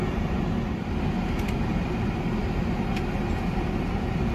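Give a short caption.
Steady cabin noise inside an Airbus A380 in flight: the even rush of engines and airflow, with a few faint clicks.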